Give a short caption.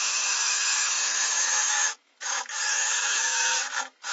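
DeWalt jigsaw cutting through the wall of a segmented walnut-and-maple vase.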